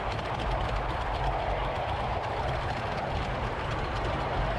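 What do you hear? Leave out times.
Ride-on miniature railway train running along the track: a steady rolling rumble with faint ticking of the wheels on the rails.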